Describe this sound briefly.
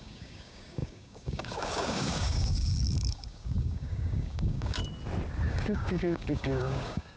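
Water splashing as a hooked northern pike thrashes at the surface beside the boat.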